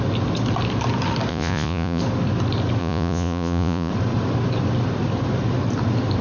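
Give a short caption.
A person chewing food.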